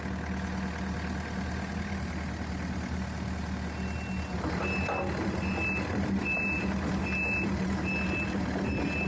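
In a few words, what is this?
excavator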